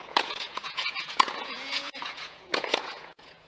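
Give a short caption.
People talking throughout, no words clear enough to make out, over a low steady hum.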